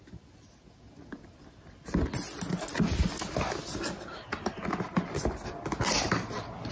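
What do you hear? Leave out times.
Unboxing by hand: a cardboard box handled and opened, and plastic wrapping crinkling and tearing as a hard-shell travel case is pulled out.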